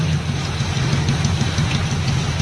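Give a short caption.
Oxy-fuel gas torch burning against an exhaust pipe: a steady hiss over a continuous low drone.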